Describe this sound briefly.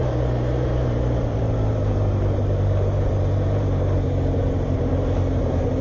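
Polaris 700 EFI ATV engine running under way on a dirt trail, its pitch shifting up and down with the throttle.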